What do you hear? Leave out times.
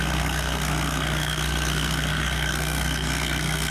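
Tamgo S7000 combine harvester running under load while cutting and threshing rice, its Hino J08C 260 hp diesel engine running steadily.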